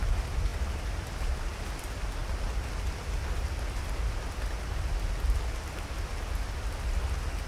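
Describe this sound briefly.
Steady rain falling during a thunderstorm.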